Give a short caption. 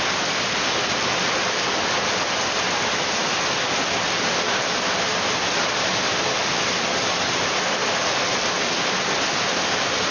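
Heavy rain pouring down with a steady, loud hiss, splashing on hard surfaces.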